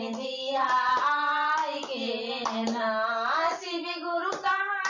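Two women singing a Shiv charcha bhajan without instruments, keeping time with steady hand clapping.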